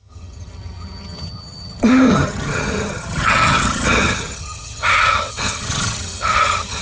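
Insects buzzing close by in several loud swells, the first and loudest about one and a half seconds in with a pitch that rises and falls as it passes, over a faint forest ambience that fades in out of silence.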